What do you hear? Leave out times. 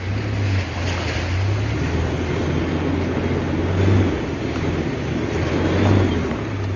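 2019 Ford Ranger pickup's 2.3-litre turbo four-cylinder engine running at low speed as the truck drives over sand and mud: a steady low drone that swells and eases, with tyre noise underneath.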